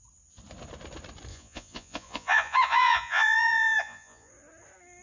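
Polish rooster crowing once, a loud cock-a-doodle-doo in several parts about two and a half seconds in, ending in a long held note. A run of sharp taps comes just before it, and a thin steady high whine sits underneath.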